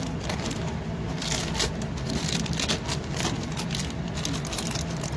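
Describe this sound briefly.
Thin clear plastic wrapper crinkling and rustling in the hands as soft modelling clay is squeezed and scraped out of it.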